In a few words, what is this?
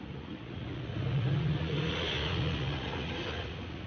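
vehicle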